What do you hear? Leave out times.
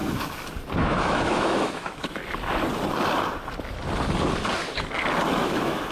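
Skis scraping and carving across snow.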